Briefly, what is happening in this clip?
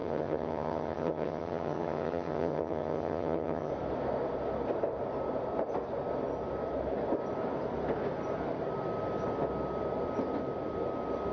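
Chikuho Electric Railway tram running along the line, heard from inside the car.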